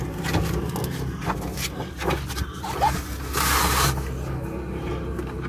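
Plastic face shield and clothing rustling and scraping while it is pulled on over the head, with scattered small clicks and a longer scratchy rustle about three and a half seconds in, over a low steady rumble.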